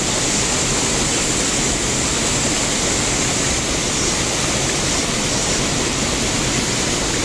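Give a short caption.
Steady rush of shallow river water flowing and rippling.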